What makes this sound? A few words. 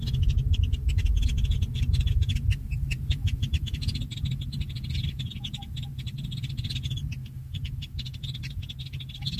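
animal calls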